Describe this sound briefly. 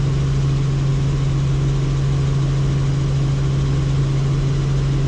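Helicopter in flight, its engine and rotors running at a steady loud drone: a constant low hum over an even rushing noise, with no change in pitch or level.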